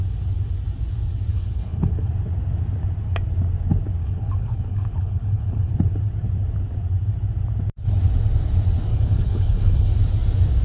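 Steady low rumble of a car driving on a wet highway, heard from inside the cabin: tyre and engine noise. It breaks off for an instant about eight seconds in, then carries on slightly louder.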